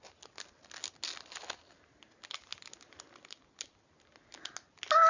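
Small plastic gift bag crinkling and crackling in the fingers as they pick at it to get it open, in sparse ticks with a denser patch about a second in. Near the end a brief high-pitched vocal whine, dropping in pitch as it ends.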